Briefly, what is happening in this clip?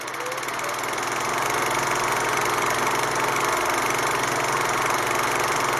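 Film projector running.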